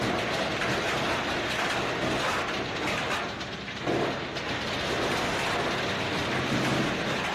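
Tree root shredder running loaded, grinding tree roots into wood chips: a loud, continuous grinding and rattling with a machine hum beneath it.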